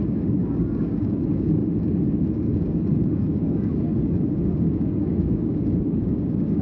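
Steady engine and airflow noise inside the cabin of a Boeing 737-800 climbing out after takeoff, its CFM56-7B turbofans giving a deep, even drone with no changes.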